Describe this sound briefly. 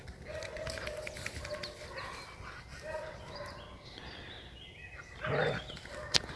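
Two Jagdterriers playing rough: scuffling with dog noises.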